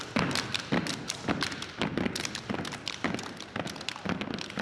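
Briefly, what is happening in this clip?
Step team stepping.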